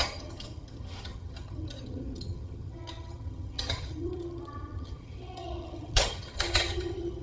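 Scattered sharp clicks and taps from a short-track speed skate being set and leveled in a sharpening jig by hand, the loudest a quick run of three clicks about six seconds in.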